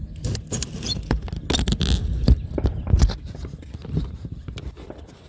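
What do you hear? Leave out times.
Handling noise on a hand-held phone's microphone: fingers rubbing and tapping the casing, making irregular rustling with sharp clicks.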